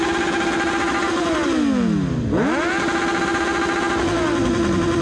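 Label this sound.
motorcycle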